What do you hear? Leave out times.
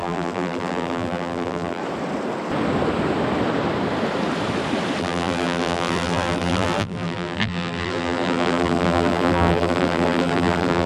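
Shallow river rapids rushing steadily over rocks, with wind buffeting the microphone. The rush steps up and down in loudness several times.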